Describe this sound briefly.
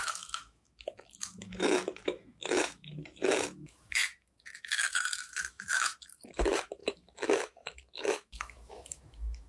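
Close-miked mouth eating sounds.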